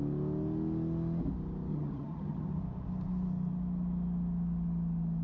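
C8 Corvette's 6.2-litre V8 through a Corsa Xtreme exhaust, accelerating with its pitch rising. About a second in, the pitch drops suddenly, and the engine then holds a steady drone.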